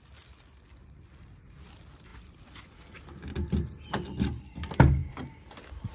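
Car door being opened by its outside handle: a few soft knocks and handling noises, then a loud clunk about five seconds in as the latch releases and the door swings open.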